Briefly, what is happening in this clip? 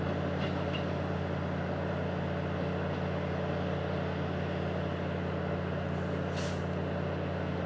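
Diesel multiple-unit train idling with a steady low hum.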